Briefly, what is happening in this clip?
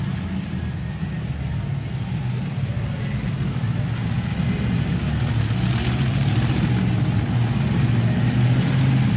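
Monster truck engine revving hard, the loud engine note surging and easing with the throttle.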